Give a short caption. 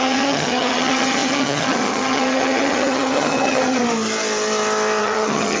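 Hillclimb race car engines revving hard as the cars accelerate up the course. The pitch climbs and drops sharply at each gear change and on lifting for corners.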